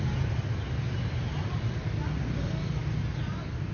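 Steady low rumble of street traffic, with faint background chatter.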